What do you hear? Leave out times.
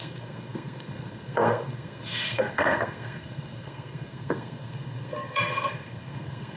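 Metal tongs and utensils clinking and knocking against a cast iron skillet and a wooden cutting board: a few separate sharp knocks.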